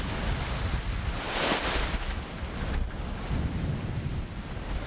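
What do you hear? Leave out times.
Wind buffeting the microphone over the rush of waves breaking and water streaming along a sailboat's hull as it sails fast on the open ocean.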